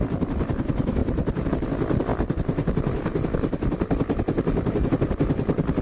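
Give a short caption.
Bell UH-1 Huey helicopter close by, its two-bladed main rotor beating in a rapid, steady slap over the engine as it hovers in and settles onto its skids.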